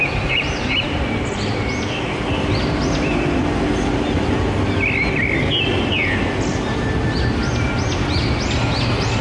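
Many small birds chirping, with short rising-and-falling calls repeated throughout, over a steady background din of a busy open plaza.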